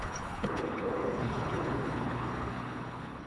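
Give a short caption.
A bunch of keys jangling and clicking as a key is worked in a front-door lock and the door handle is turned.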